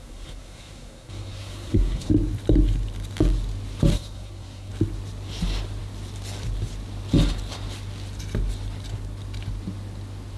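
Cut strawberry pieces being set one by one onto the cookie-crumb base in a cake pan: a quick run of soft pats, then a few more spaced out.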